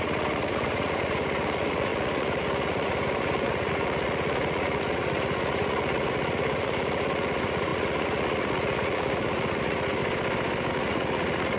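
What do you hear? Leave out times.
The 11 HP gasoline engine of a log splitter runs just after being started.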